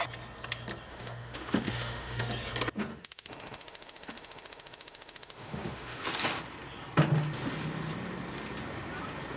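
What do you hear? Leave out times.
Kitchen handling sounds, a scatter of clicks and knocks of containers and utensils being moved.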